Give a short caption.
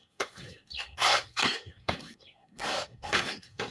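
Cleaver chopping and shaving the husk off a young green coconut on a wooden chopping block.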